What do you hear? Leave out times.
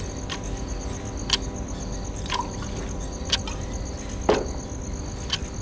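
Crickets trilling, a steady pulsing high trill.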